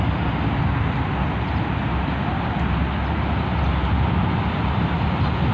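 Wind buffeting the microphone outdoors: a steady, uneven low rumble with a light hiss above it.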